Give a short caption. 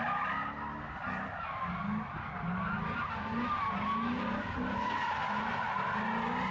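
A car doing donuts on asphalt: tyres squealing with a wavering high screech over an engine held at high revs, the whole sound swelling and fading as the car circles.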